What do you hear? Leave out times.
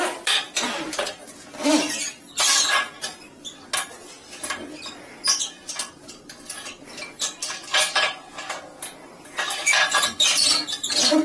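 Irregular clicks, light knocks and small squeaks from handling a drain inspection camera's push cable as it is fed by hand into a toilet drain.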